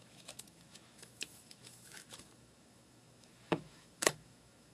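Trading cards being handled, with a few faint sharp taps and clicks over a near-silent background; the two loudest come close together about four seconds in.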